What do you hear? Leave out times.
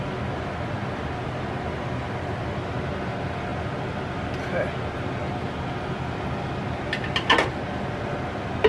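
A steady mechanical hum throughout, with a few scattered clinks and knocks of a spoon against a ceramic bowl and the skillet as chili is dished up.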